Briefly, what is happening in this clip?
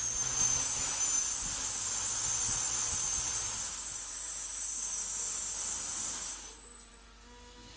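Small quadcopter's four electric motors and propellers running with a high whine and rushing air, the pitch wavering with the throttle.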